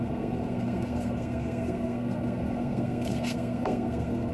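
Steady low electrical hum, with a few faint ticks and one sharp clink about three and a half seconds in as gloved hands handle a small glass jar of tinted lacquer and its bottles.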